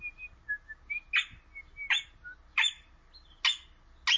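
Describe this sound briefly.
Crimson rosella calling: a few soft, short whistled notes.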